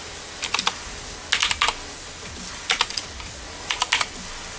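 Computer keyboard typing in short bursts of a few keystrokes each, with pauses of about a second between the bursts.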